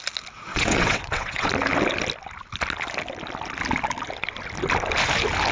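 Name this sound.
surf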